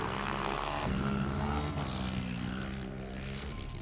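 Several ATV and side-by-side engines revving and running hard at once, their overlapping tones shifting up and down in pitch as the machines accelerate down a dirt drag strip.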